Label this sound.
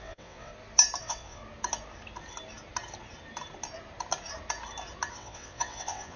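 clinking objects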